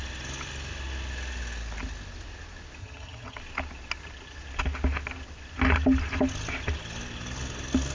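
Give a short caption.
Bicycle rolling over brick paving with a low wind-and-tyre rumble and scattered sharp rattles and knocks from the bike and camera mount.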